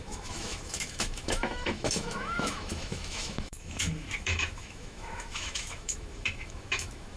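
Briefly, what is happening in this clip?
Soft clinks and taps of metal kitchen utensils: a spoon working cooked rice on a plate and a ladle being handled at a wok.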